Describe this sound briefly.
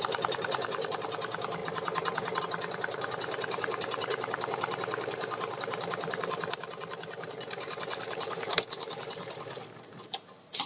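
Richpeace automatic pattern sewing machine stitching a sofa-bed panel, its needle running in a fast, even stream of strokes.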